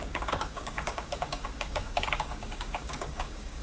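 Computer keyboard being typed on: a quick, uneven run of key clicks.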